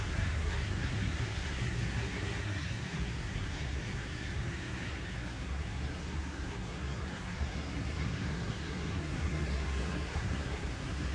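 Steady outdoor ambience: a low, uneven rumble under a light hiss, with no distinct events.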